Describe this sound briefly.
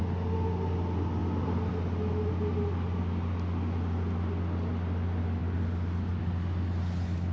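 Steady low hum of a running engine or machine, holding one pitch without change.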